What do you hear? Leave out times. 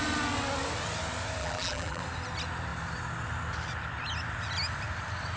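FPV racing quadcopter's electric motors and propellers buzzing in flight.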